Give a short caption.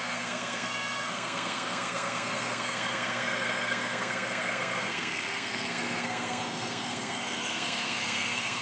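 Porter-Cable jobsite table saw running and ripping a Douglas fir board lengthwise into thin strips, the blade cutting steadily along the fence.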